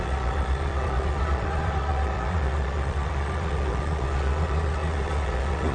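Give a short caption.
Fire engine's diesel engine running steadily at idle: a deep, even rumble with a steady hum over it.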